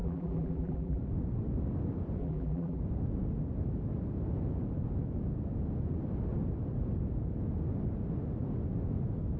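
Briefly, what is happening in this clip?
Wind buffeting the microphone: a loud, steady low rumble with no distinct events.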